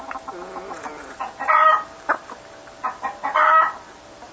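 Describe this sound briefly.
Backyard chickens calling.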